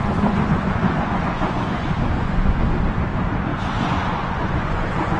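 Steam train hauled by S15 Class locomotive No. 506 passing, giving a steady rumble with no distinct beats or whistles.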